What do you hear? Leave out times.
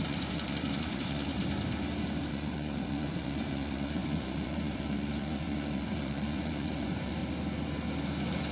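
Combine harvester's engine running steadily under load as it cuts and threshes ripe rice, growing gradually louder as it comes closer.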